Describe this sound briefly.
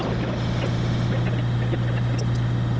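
Vertical milling machine cutting an aluminium block with an end mill: a steady machine hum under constant cutting noise, with scattered small ticks.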